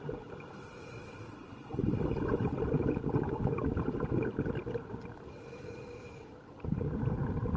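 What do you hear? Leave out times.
A scuba diver breathing through a regulator underwater.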